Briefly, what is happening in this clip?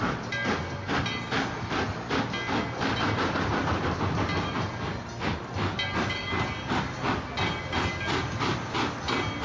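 Tweetsie Railroad's steam locomotive No. 12, a narrow-gauge Baldwin 4-6-0, chuffing as it pulls its train away.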